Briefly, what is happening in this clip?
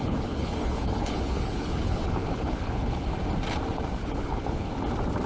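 Suzuki V-Strom 650's V-twin engine running under way on a gravel road, mixed with tyre noise on loose stones.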